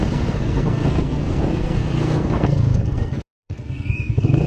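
Loud rumble of wind on a phone microphone and motorcycle and road traffic noise from a moving ride. It cuts out abruptly for a moment about two-thirds through, then resumes with motorcycle engines running.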